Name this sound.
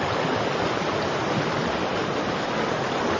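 stream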